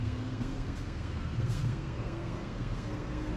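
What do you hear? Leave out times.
A car engine running at speed on a race track, with a steady low drone whose pitch steps now and then, over road and wind noise.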